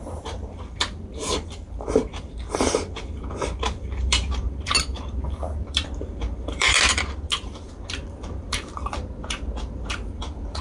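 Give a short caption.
Close-up chewing and mouth sounds of a person eating, with frequent small clicks of chopsticks and dishes.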